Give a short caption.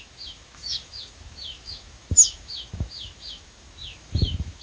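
Baby quail chicks peeping.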